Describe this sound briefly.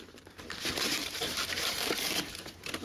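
Foam-wrapped laptop battery pulled out of a cardboard box compartment and handled: a run of rustling, crinkling and scraping of plastic wrap against cardboard.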